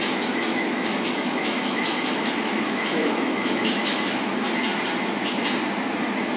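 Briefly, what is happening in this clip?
Train running: a steady rumble and rushing noise with irregular clicks from the wheels on the rails.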